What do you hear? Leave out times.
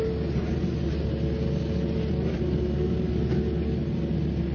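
Mini excavator's diesel engine running steadily under working load while it digs and swings buckets of soil.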